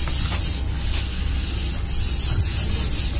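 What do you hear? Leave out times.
Whiteboard duster rubbing across a whiteboard in repeated back-and-forth strokes, a dry scrubbing hiss.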